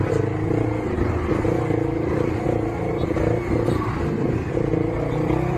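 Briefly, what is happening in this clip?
Single-cylinder engine of a modified Bajaj Pulsar 150 running under way in traffic, its pitch rising and falling with the throttle, recorded through an action camera's built-in microphone with road and wind noise.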